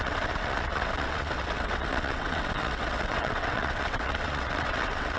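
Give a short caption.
Motorcycle riding at steady speed: a loud, unbroken rush of wind on the microphone mixed with engine and road noise, heavy in the low end, with no change in speed.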